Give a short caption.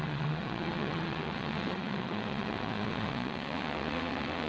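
Small diesel dump truck's engine idling with an even knock.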